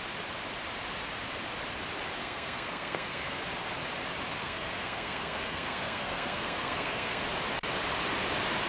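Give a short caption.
Helmcken Falls, the plunge waterfall on the Murtle River, making a steady rush of falling water.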